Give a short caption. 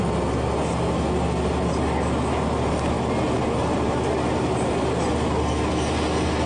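Diesel railcar engine under load as the train pulls away from a station and gathers speed, heard from inside the car: a steady drone whose pitch slowly rises.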